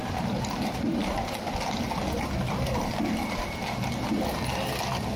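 Horse hooves clip-clopping on the street in a quick run of clicks, over the chatter of a crowd.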